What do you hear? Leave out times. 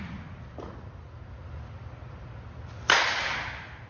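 Composite slowpitch softball bat (2024 Monsta APS, 11-inch barrel) hitting pitched softballs.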